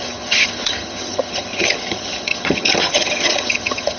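Cardstock being handled and pressed down while adhesive is run onto it with a tape runner: scattered light clicks and short papery rasps, with one sharper click a little under a second in.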